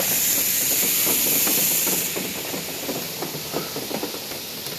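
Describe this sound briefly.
High-pressure water jets of a D&S IQ touch-free car wash spraying against a car, heard from inside the cabin as a hiss.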